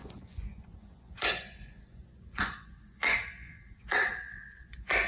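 Five sharp handclaps, roughly a second apart. Each is followed by a short ringing, buzzing tail as the sound bounces back and forth between the walls. This is a flutter echo, which sounds like a spring going "boing, boing, boing".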